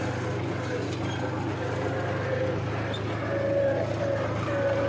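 Tractor diesel engine running steadily as it is driven, heard from the driver's seat.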